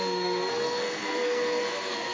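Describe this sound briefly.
Bissell 6583 vacuum cleaner running steadily on carpet, its motor giving a constant whine over the rush of suction.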